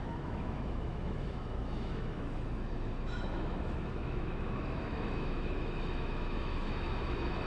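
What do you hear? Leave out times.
Budd R-32 subway train pulling into a station: a steady rumble of wheels on rail.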